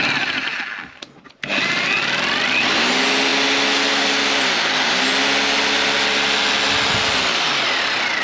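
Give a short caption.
Einhell TC-RH 800 4F 850-watt corded rotary hammer drill running free with no load, spinning hard.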